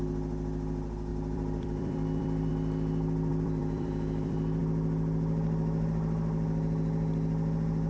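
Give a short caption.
Fiat 500 Abarth's 1.4 turbo MultiAir four-cylinder engine idling steadily.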